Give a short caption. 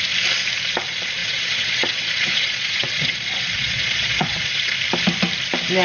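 Hot grease sizzling steadily in a frying pan on the stove, with scattered clicks and scrapes of a metal spoon stirring in a pot.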